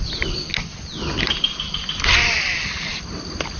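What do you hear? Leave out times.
Outdoor ambience of insects chirping in rapid pulsed trains over a steady high-pitched drone.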